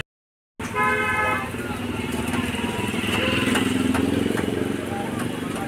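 Busy street traffic: a vehicle horn toots briefly about a second in, then a motorcycle engine runs steadily, loudest around the middle, over general traffic noise.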